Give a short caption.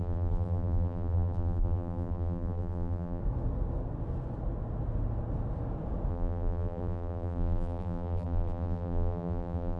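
Steady low drone inside the cabin of a 2013 Porsche Cayenne 3.0 V6 diesel cruising at about 60 mph on the motorway: engine hum mixed with tyre and road noise, unbroken throughout.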